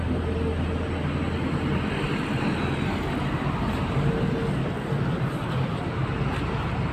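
Steady low outdoor rumble with no distinct sounds standing out.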